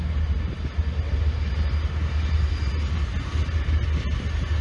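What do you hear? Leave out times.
Freight train hauled by three EF class electric locomotives approaching, a steady low rumble that grows gradually louder as it nears.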